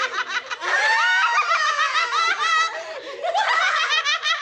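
A group of people laughing hard, in quick overlapping runs of high-pitched ha-ha-ha, easing off briefly around the middle before picking up again.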